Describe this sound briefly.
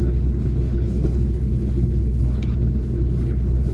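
Steady low rumble of a Boeing 737-800 taxiing, heard from inside the cabin: its CFM56 engines at idle and the rolling airframe, with faint clicks and rattles now and then.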